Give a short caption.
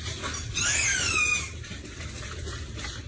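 Two high-pitched squeals during a dog's game of fetch.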